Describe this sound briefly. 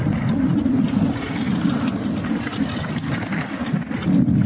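Wind buffeting the microphone of a camera riding on a mountain bike down a downhill trail, with knocks and rattles from the bike jolting over rough ground.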